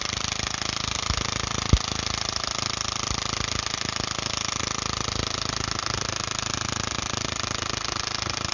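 Power impact driver hammering steadily as it drives a threaded sludge plug into the crankshaft web of a Jaguar E-Type engine. The plug is forcing its way into untapped threads. The sound runs for about nine seconds and stops just before the end, when the plug is seated.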